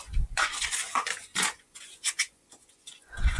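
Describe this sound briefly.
Sheets of paper and card rustling and sliding as they are handled and laid down on a table.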